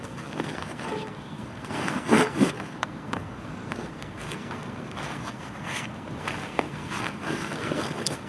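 Camera gear being unpacked from a fabric backpack: scattered rustling and light clicks and knocks as a mirrorless camera and lens are handled and set down on a stone tabletop, loudest about two and a half seconds in.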